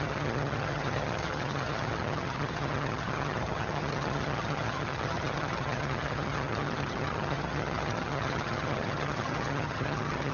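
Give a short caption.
Cessna 172 in flight, heard through a camera mounted outside the airframe: steady engine and propeller drone buried in constant wind rush over the microphone.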